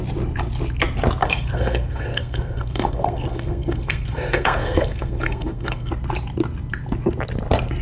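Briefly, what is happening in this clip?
A person chewing meat close to the microphone: irregular wet mouth clicks and crunches.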